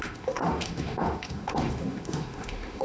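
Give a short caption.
Wooden spoon stirring thick taro stew with tahini and lemon sauce in a metal pot, giving irregular wet squelches and splashes.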